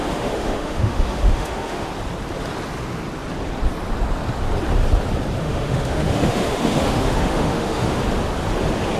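Surf washing and breaking against the rock blocks of a jetty, a steady rushing wash that swells a little about six seconds in, with wind buffeting the microphone.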